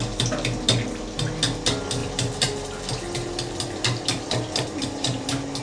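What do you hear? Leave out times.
Konda kavum batter frying in hot oil in a pot, with a spoon splashing oil over it in quick, even strokes.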